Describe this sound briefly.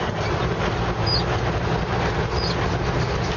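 Steady engine and tyre noise heard from inside the cab of a 1955 Chevrolet 3100 half-ton pickup driving on a wet road.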